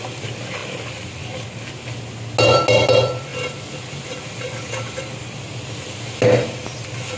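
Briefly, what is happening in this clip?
Spatula stirring and scraping scrambled egg khagina in a metal pot, knocking against the pot's side with a ringing clink.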